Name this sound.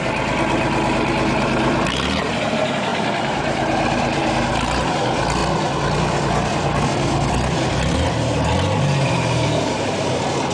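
truck engine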